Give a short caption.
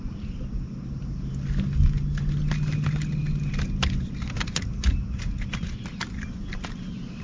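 Open-air ambience on a lake: a low steady rumble of wind and water.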